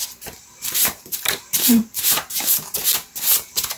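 Tarot cards being shuffled by hand: a quick, uneven run of soft card slaps and rustles.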